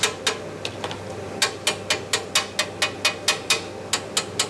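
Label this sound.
hammer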